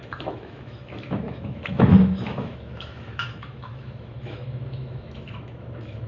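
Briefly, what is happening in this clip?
Eating by hand from a plate: fingers mashing and scooping rice.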